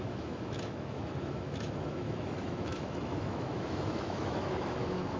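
Historic two-car tram running over street track through a curve, amid steady road-traffic noise, with a short sharp tick about once a second. A truck draws close near the end.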